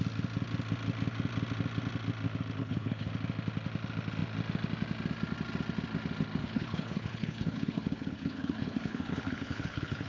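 Snowmobile engine running steadily, a fast even pulsing drone with no revving.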